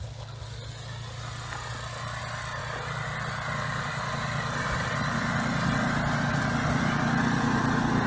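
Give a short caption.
An engine running.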